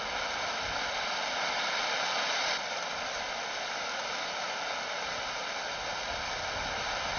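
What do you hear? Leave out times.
An expired, roughly 30-year-old red pyrotechnic distress hand flare burning with a steady hiss, still working properly despite its age.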